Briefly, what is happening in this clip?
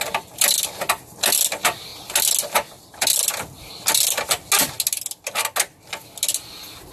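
Hand socket ratchet clicking in runs of strokes as a bolt on the car's front suspension is turned, with short pauses between runs and metal clinks of the tool on the bolt.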